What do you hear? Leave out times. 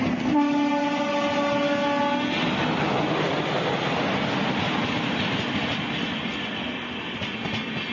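Indian Railways electric locomotive passing close by, growing louder as it approaches.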